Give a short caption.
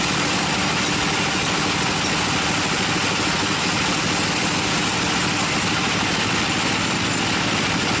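Band sawmill running, its blade cutting lengthwise through a teak log: a loud, steady machine noise.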